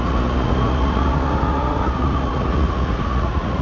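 Kawasaki ZX-10R inline-four engine running at a steady cruise, a steady whine over heavy wind noise on the microphone.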